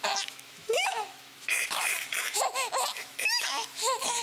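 Infant giggling and laughing in a string of short, high-pitched bursts.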